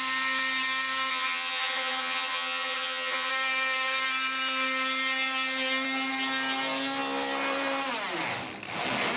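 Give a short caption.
Oscillating multi-tool buzzing steadily as its blade cuts through aircraft metal skin.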